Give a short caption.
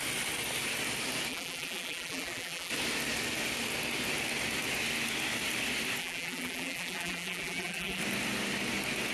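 HO scale model freight train rolling past on its track: a steady whir of small wheels on the rails and the locomotive's motor, fairly even throughout.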